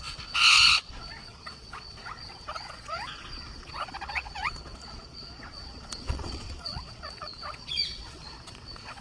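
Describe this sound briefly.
Rose-ringed parakeets feeding on scattered rice: a busy patter of beak pecks and small clicks, with short chattering calls.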